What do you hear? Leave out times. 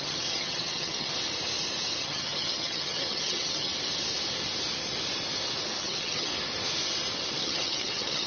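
Helicopter's turbine engine running steadily: a constant rushing hiss with a thin high whine on top.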